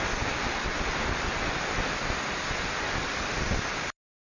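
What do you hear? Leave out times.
Aluminium pressure cooker venting steam from its weight valve: a loud, steady hiss that shows the cooker is up to pressure.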